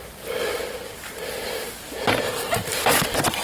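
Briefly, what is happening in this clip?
Clicks, knocks and rustling of hands working a heater core free of its dashboard housing.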